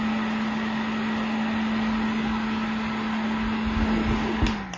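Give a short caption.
Small brushless-motor metal desk fan blowing: a click.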